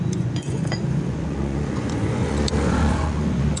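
A few light metallic clicks from a motorcycle drive chain and its adjuster being handled, over a steady low hum. The chain is very slack.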